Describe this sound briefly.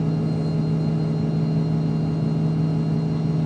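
NefAZ-5299 city bus heard from inside the cabin while it stands, its engine idling with a steady hum.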